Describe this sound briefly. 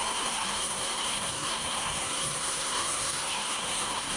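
Abrasive cut-off wheel slicing through a solid steel block, a steady grinding cut with a constant high whine, splitting the block in half.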